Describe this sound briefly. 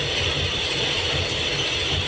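Belt-driven line-shaft machinery running under steam power.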